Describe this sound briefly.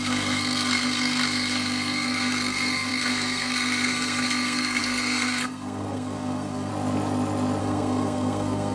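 Scroll saw running steadily with a constant hum, its blade cutting through a wooden block.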